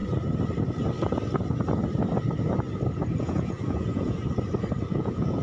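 Motorcycle running at a steady road speed, its engine under a dense low rumble of wind and road noise, with a faint steady high tone.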